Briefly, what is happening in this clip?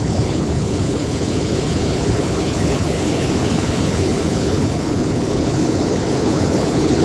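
Ocean surf breaking and washing over rocks.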